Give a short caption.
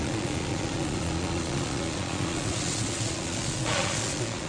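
EMAG VL-3 inverted CNC lathe running under power.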